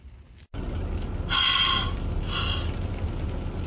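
A woman breathing out heavily twice, a long loud gasping breath and then a shorter one, over a steady low car-cabin rumble. She is short of breath after wearing a face mask.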